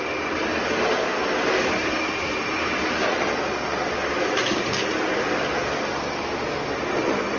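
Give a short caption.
Dyson vacuum cleaner running steadily as its cleaner head is pushed across a concrete floor and a rug.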